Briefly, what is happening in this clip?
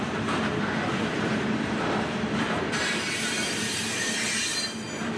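Grain covered hopper cars rolling past close by, their wheels making a steady rumble on the rails.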